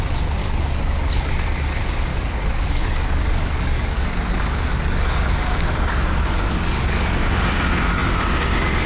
Nongquan Rd., Yilan City - Trains traveling through
Traffic Sound, Trains traveling through, Next to the railway
Sony PCM D50+ Soundman OKM II